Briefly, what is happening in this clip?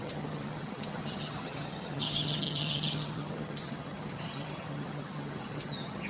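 Birds chirping.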